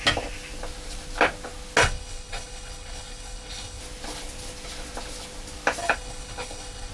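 Scattered clicks and knocks of a wire lead being fitted and tightened into the battery terminal of a solar charge controller, the loudest a sharp knock about one and a half seconds in. A faint steady hum sits underneath.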